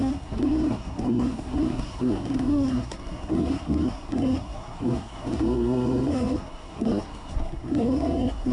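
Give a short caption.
2015 Beta 250RR two-stroke dirt bike engine revving in short bursts that rise and drop again and again as the throttle is opened and shut, with brief cuts between them.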